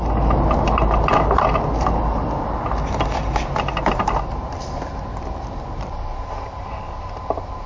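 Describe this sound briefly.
Scattered clicks, knocks and rattles of hands working on plastic engine-bay parts, such as the intake hose and air filter housing being unclipped and moved, over a steady low hum.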